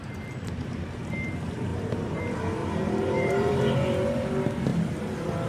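A motor vehicle engine running nearby, its wavering hum swelling after a couple of seconds and staying up. Four short high beeps come about a second apart in the first half.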